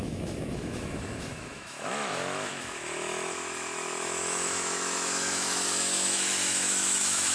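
Supermoto running at speed, heard as rumbling engine and wind noise, then a single-cylinder four-stroke supermoto revved up and down quickly a few times about one and a half seconds in. It then holds a steady high note as it comes along on its back wheel in a wheelie.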